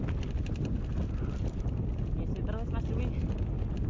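Mountain bike riding down a rough dirt trail: loud, steady wind rumble on the microphone, with a fast run of rattling clicks from the bike over the bumps.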